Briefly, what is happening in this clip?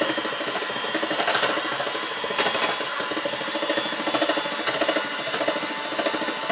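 Electric hand mixer running steadily with its beaters whisking thin chickpea-flour batter in a glass bowl.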